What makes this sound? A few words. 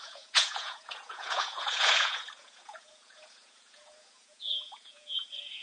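elephant trunk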